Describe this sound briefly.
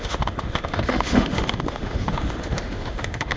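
Mountain bike rolling fast down a dirt trail: tyres running over dirt and roots.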